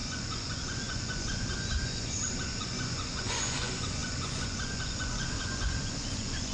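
Rainforest insect chorus: a steady high-pitched drone with short chirps repeating over it, and one brief noise about three seconds in.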